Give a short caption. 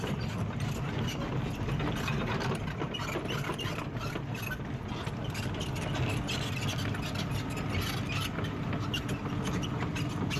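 Komatsu PC210 hydraulic excavator's diesel engine idling close by, with a dense rapid clatter over its steady running.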